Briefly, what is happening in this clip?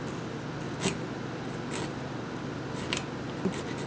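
A few short, faint scrapes of a small hand file on a plastic model-kit engine part, filing down a mould seam line.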